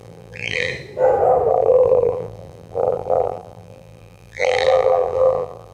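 A series of short animal calls, four or five of them with pauses between, heard in the background.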